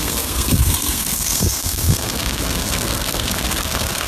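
Three dull knocks from the clay tagine and its lid being handled, all in the first two seconds, over a low steady rumble.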